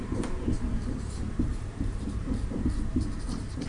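Marker pen writing on a whiteboard, a run of faint short strokes as a word is written out.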